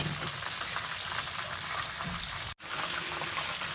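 Chicken pieces deep-frying in hot oil in a pan: a steady sizzle with fine crackling and popping, broken by an instant of silence just under three seconds in.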